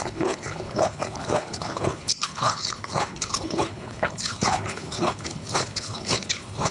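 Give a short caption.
Close-miked chewing of whole peeled garlic cloves.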